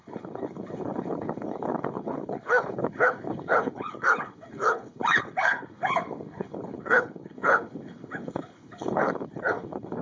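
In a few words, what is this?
dog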